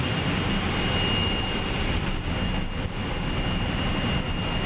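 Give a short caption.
Light aircraft's engine and propeller droning loudly inside the cabin.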